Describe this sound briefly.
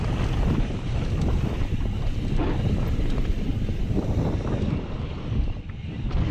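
Wind buffeting the microphone of a camera on a mountain biker riding fast down a dirt singletrack, over the rumble of knobby tyres on dirt, with frequent knocks and rattles as the bike and camera jolt over bumps.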